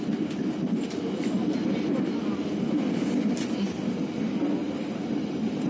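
Steady running noise of an Indonesian economy-class passenger train, heard inside the coach: a continuous rumble of wheels on rails, with a few light clicks.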